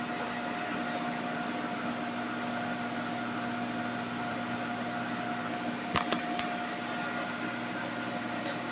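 Steady hum and hiss of room machinery, with a sharp click just after the start and two more close together about six seconds in.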